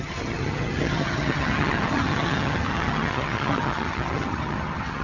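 A road vehicle passing on the highway, its noise swelling to a peak about one and a half to two and a half seconds in and then fading.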